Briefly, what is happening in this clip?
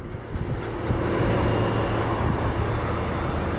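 Airbus A330 airliner's jet engines on low final approach.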